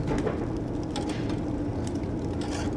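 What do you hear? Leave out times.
Döner kebab being served up: metal tongs scraping and clinking against a china plate as shaved meat is piled on, over a steady kitchen hum.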